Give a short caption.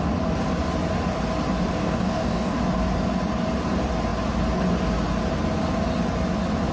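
Steady low machinery drone with a faint constant hum. A few light clicks and taps sound over it.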